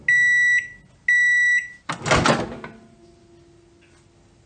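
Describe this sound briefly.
Microwave oven finishing its cycle.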